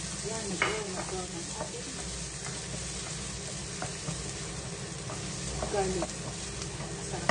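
Chopped garlic sizzling in oil in a nonstick frying pan while a wooden spoon stirs and scrapes it around the pan, with a sharp knock near the end.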